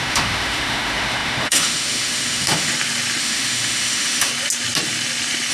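Suadero beef frying in a steel pan with a steady sizzle. Metal tongs click sharply against the pan about six times, twice in quick succession near the end.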